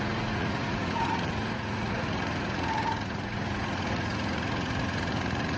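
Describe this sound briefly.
Small engine of a towable mini excavator running steadily while the boom and bucket are worked.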